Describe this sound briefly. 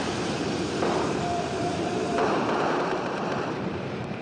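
Dense rushing noise from an old archival recording, changing abruptly several times.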